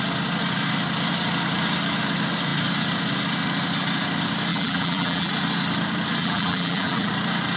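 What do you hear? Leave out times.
Engine of a lifted Bolens garden tractor on oversized mud tires running steadily at low revs as it creeps into a mud hole.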